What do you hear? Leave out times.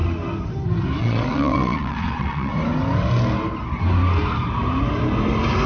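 Pickup truck doing donuts: its engine revs up and down over and over while the rear tires squeal against the pavement, the squeal swelling several times.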